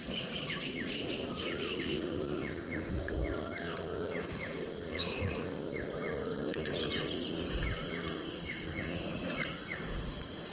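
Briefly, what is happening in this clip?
Night chorus of crickets and other insects shrilling steadily.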